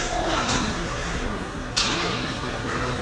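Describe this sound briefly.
Ice hockey skate blades scraping the ice.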